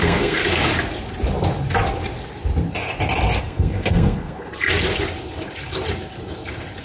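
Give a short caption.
Water running from a kitchen tap during dishwashing.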